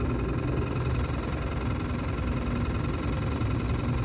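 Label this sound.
mechanical hum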